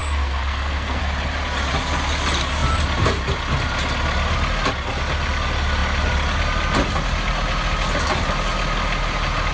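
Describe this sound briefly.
Scorpion automated side-loader garbage truck running loudly as its hydraulic arm lifts and empties a wheeled cart: a heavy engine rumble with a wavering whine and several sharp knocks.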